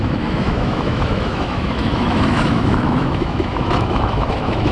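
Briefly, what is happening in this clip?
Off-road enduro motorcycle engines revving hard, their pitch swooping up and down in repeated surges as the throttle is worked on rough ground. Several surges stand out.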